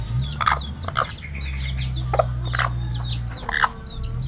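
A brood of 18-day-old kampung chicks peeping rapidly and continually in short, high, falling chirps, while their hen gives low clucks every second or so.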